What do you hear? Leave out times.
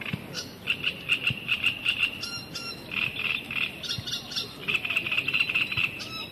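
Frogs calling.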